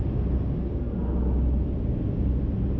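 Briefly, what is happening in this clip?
Vintage 1927 'red rattler' electric train running through an underground station: a steady, loud rumble of wheels and motors.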